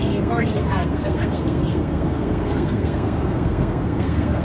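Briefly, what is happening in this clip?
Steady low roar of an airliner cabin, even in level throughout, with a few faint, brief vocal sounds from a small child.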